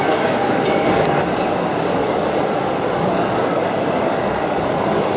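Steady hubbub of a busy exhibition hall: many indistinct voices blending into a continuous murmur.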